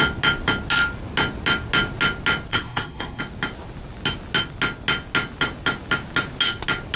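Blacksmith's hand hammer striking a red-hot rod on the edge of an anvil: a steady run of ringing blows about four a second, with a pause of about a second and a half near the middle. The smith is knocking the corners off the rod's square point to round it.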